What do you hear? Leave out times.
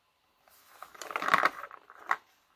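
Small cardboard candy box being handled: fingers rubbing and gripping it, turning it over and sliding it on a wooden tabletop.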